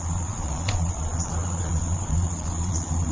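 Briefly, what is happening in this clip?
A steady, high-pitched chorus of insects, with a low rumble on the microphone and scattered faint clicks.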